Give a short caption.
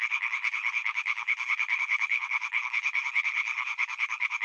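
Breeding chorus of male European tree frogs (Hyla arborea) calling from a pond.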